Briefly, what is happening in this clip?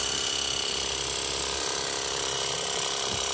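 VARSK VAR-910 20 V cordless pressure washer running: its small electric pump motor buzzes steadily under a hiss of the water jet.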